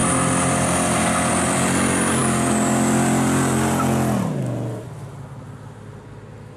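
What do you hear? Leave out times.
American cars doing burnouts, in a string of short clips: engines revved hard, revs rising and falling, with tyres squealing as they spin. The first clip is a Ford Mustang fastback.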